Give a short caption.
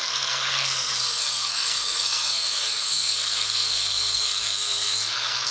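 Angle grinder with a fine flap disc grinding weld spatter off welded steel, running continuously, its high whine wavering in pitch as the disc bears on the metal.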